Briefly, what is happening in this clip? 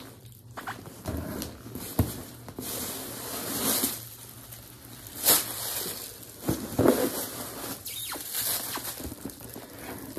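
Rustling and crinkling as a Michael Kors tote bag is handled and turned over, with a few sharp clicks from its straps and hardware.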